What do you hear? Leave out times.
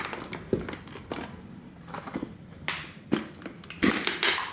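Vintage tin-plate toy car being crushed slowly under the weight of heavy boots.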